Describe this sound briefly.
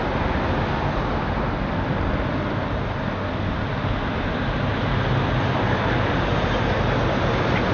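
Road traffic: heavy lorries' diesel engines and cars passing, a continuous rumble whose low engine notes swell and fade as vehicles come and go.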